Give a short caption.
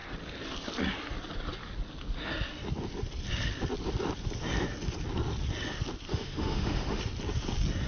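Wind buffeting the microphone of a handlebar-mounted action camera on a mountain bike riding a dirt singletrack, with frequent clicks and rattles from the bike over the trail.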